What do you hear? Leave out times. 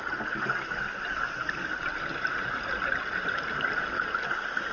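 Underwater sound picked up through a dive camera's housing: a steady muffled hiss.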